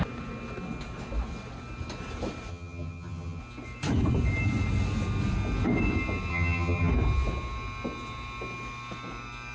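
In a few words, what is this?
subway train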